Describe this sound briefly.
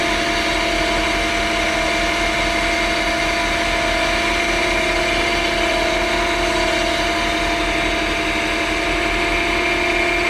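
Lathe running steadily at about 2400 rpm, its motor and spindle giving an even hum with a few held tones that do not change.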